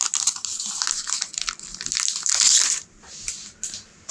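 Clear plastic shrink-wrap crinkling and tearing as it is peeled off a small pack of cards, loudest in two spells, then thinning to a few light crackles.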